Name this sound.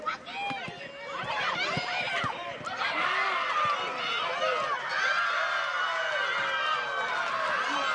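cheering voices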